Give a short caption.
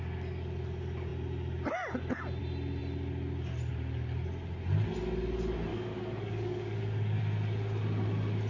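Engine-driven hydraulic power unit of a concrete pile-press rig running steadily.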